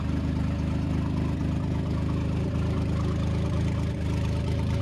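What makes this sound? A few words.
boat engine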